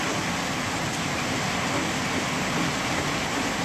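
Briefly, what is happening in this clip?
Heavy rain pouring steadily, a dense, even hiss with no breaks.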